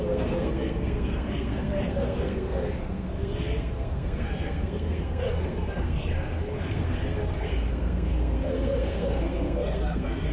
Soundscapes > Urban
Ambience Mexico City Indios verdes paradero night Take 2
Ambience in Mexico City at Indios verdes subway station 11 pm.
Ambience, Mexico, Anuncio, Metro, df, CDMX, paradero, verdes, indios, noche, night, Perifoneo, Mexico-City